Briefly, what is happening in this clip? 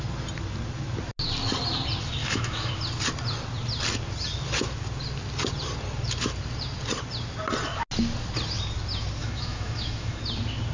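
Meat cleaver chopping on a thick round wooden chopping block.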